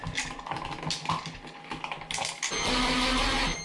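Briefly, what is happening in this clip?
Plastic clicks and knocks as a USB outlet is pushed into an old-work electrical box.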